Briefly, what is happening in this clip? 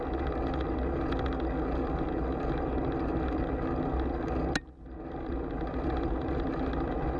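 Steady rush of bicycle riding noise, wind and tyres on the road, picked up by a GoPro's microphone.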